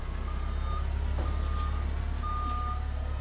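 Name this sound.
forklift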